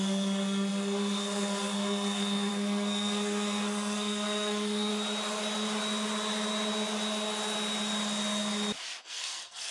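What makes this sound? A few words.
sanding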